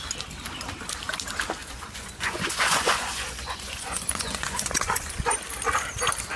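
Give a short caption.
Dogs on the move.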